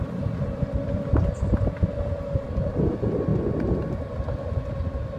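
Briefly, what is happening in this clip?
Electric buggy driving along a paved path: a steady motor whine over tyre and wind rumble.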